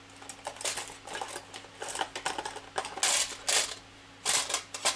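Hands handling a 3D-printed plastic part: a run of small clicks, taps and rattles, loudest about three to three and a half seconds in, under a steady low hum.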